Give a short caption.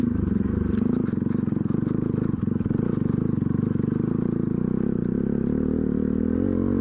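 Crossfire XZ250RR motorcycle engine running steadily while it is ridden over a rough dirt track.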